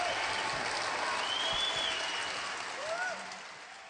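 Large concert audience applauding and cheering, with a few sliding calls from the crowd. The applause fades out near the end.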